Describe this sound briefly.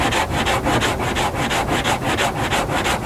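Hand sanding cured polyester body filler on a car's sheet-metal front fender with coarse 80-grit aluminium oxide sandpaper held flat under the palm, in rapid back-and-forth strokes. This is the rough cut-down of filler that was laid on too thick.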